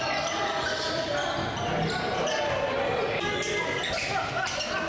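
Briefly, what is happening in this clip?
Basketballs bouncing on a hardwood gym floor during a game, a series of sharp knocks, under a steady hubbub of indistinct voices in a large gym.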